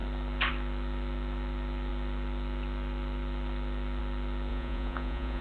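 Steady, low-level electrical mains hum: a fixed buzz made of several constant tones, with a faint click about two-thirds of half a second in.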